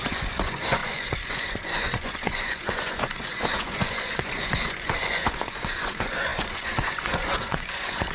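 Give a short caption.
Mountain bike ridden fast down a rocky dirt trail: tyres running over loose gravel and dirt.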